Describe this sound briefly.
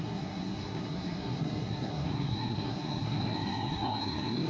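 Portland Streetcar running, heard from inside the car.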